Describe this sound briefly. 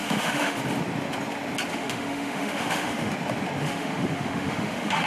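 Scrap-yard grapple crane running with a steady hum, with repeated crashes and crunching of metal as its orange-peel grapple drops motorcycles onto a steel plate and crushes them.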